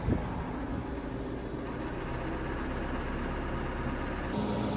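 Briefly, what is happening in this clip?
A heavy vehicle's low engine rumble.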